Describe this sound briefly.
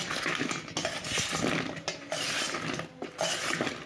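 A metal spoon stirring and tossing fried potato pieces in a stainless steel bowl, scraping the bowl with frequent irregular clinks of spoon on steel.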